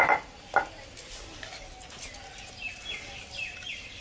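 Two hard knocks, the second softer about half a second after the first, as the stone pestle and metal tumbler come down on a stone grinding slab. Faint bird chirps follow in the second half.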